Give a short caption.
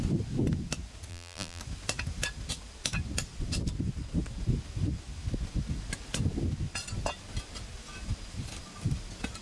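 Irregular knocks, taps and clatter at uneven intervals, like hand work on debris or wood, with a faint steady low hum underneath.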